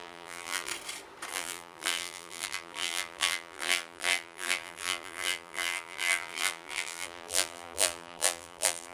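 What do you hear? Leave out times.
Chef's knife chopping fresh coriander on a plastic cutting board.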